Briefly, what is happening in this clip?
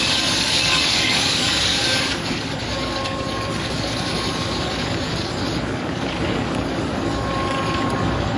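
Sawmill's large circular head saw spinning with the mill's power running, a steady mechanical din.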